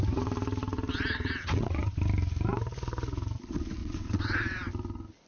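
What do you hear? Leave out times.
Adult male lion growling in long, deep, gruff bouts, again and again with short pauses between.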